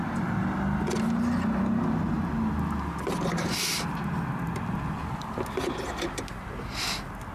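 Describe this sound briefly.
Vise grips pressing a bushing out of a windshield wiper linkage arm: scattered metal clicks, creaks and knocks.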